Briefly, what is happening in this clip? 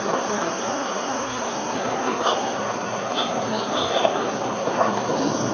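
Steady rush of river rapids.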